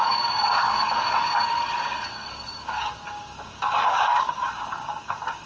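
Bachmann Jubilee model steam locomotive's DCC sound decoder playing standing-engine sounds through its small on-board speaker: irregular scraping and clattering over a steady hiss. The loudest clatter comes about three and a half seconds in, and the sound fades toward the end.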